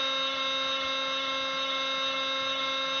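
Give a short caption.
A 1.5 kW hydraulic power unit runs with a steady electric hum and whine made of several fixed pitches.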